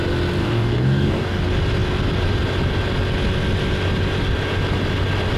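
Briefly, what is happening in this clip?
Honda Super Cub C50's small 49 cc four-stroke single-cylinder engine running under way at a steady cruising pace.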